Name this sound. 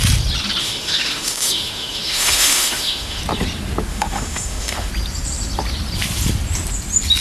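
birds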